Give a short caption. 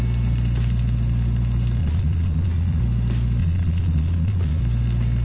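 Flux-cored arc welding, the arc crackling steadily, over the steady drone of an engine-driven welding machine running.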